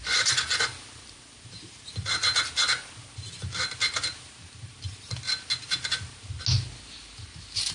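Valve being lapped into its seat by hand with grinding paste: the valve face grinds against the seat with a gritty scraping in four short bursts as the stick is twisted back and forth, with one sharp click about two-thirds of the way through. The lapping is cleaning off the last black marks so the valve seals all round on its seat.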